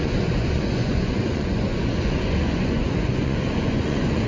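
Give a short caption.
Wind rumbling on the microphone over ocean swell washing against a rock cliff.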